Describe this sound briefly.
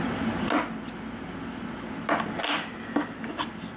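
Hands handling plastic credit-card multi-tools and a small steel knife blade: a series of light clicks and taps of plastic and metal, two of them sharper than the rest.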